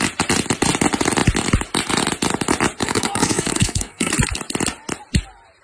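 A string of firecrackers going off: many rapid, sharp pops in a dense, irregular run that stops suddenly about five and a half seconds in.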